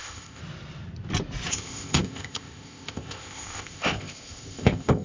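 A 2007 VW New Beetle's driver's-door interior handle and latch being worked again and again, giving several sharp clicks and knocks over a steady low rumble; the handle is failing to release the door because its new Bowden cable was not located in its holder.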